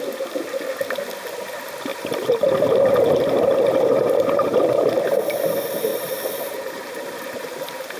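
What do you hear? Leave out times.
Scuba diver's regulator exhaling bubbles underwater.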